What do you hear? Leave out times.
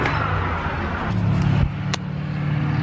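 Loud outdoor road traffic.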